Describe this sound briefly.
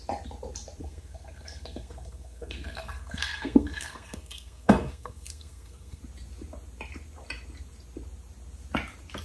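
Scattered faint clicks, taps and clinks of eating: a glass of iced drink lifted and set down, a metal fork tapping the cake and its plate, and soft mouth and chewing sounds between.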